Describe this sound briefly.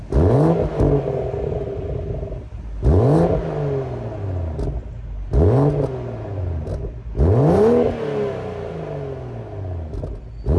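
BMW M240i's three-litre turbocharged straight-six, stock apart from an M Performance exhaust, free-revving at standstill.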